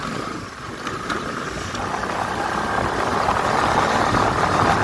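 Motorcycle running along the road, its engine noise mixed with wind rushing over the microphone, growing steadily louder.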